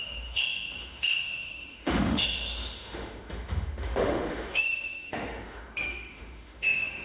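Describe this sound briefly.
Training sabres clashing in a rapid exchange: about ten sharp strikes, each with a short bright ring.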